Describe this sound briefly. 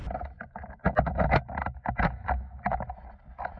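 Rustling and clattering of leaves and gear as a player shifts in a leafy hide, with many small knocks and clicks.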